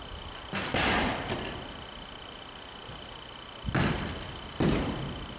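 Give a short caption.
Five sharp knocks and thuds, each with a short ringing tail, as a dry-tooling climber's ice tools and boots strike the artificial climbing wall and its holds.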